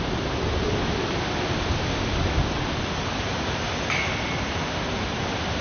it seems some excavation or construction work is going on at this place, the area is surrounded by a metal fence, which is moved by the wind, on a bright autumn sunday morning.
(SD702, AT BP4025)